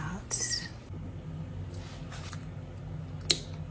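A short, soft voiced murmur from a woman at the start, then quiet whispery sounds over a steady low hum, with one sharp click about three and a half seconds in.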